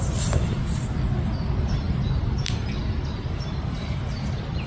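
Low, gusty rumble of wind on the microphone with faint bird chirps, and a sharp click about two and a half seconds in; the handpan is not yet being played.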